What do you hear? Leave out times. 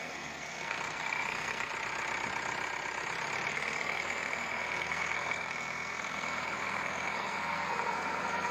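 Sonalika 60 tractor's diesel engine running at a steady idle.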